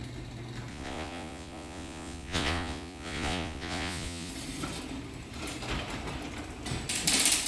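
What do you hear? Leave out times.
Linear LDCO850 chain-drive garage door opener lowering a sectional garage door: a steady low motor hum with scattered clicks and rattles from the moving door. It ends in a loud knock as the door reaches the floor, and the sound cuts off as the opener stops.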